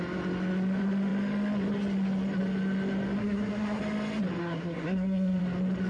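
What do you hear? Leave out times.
Skoda Fabia R5 rally car's turbocharged 1.6-litre four-cylinder engine, heard from inside the cockpit while driven hard. The pitch climbs under acceleration and drops sharply at each upshift, and it sinks lower a couple of times as the car slows.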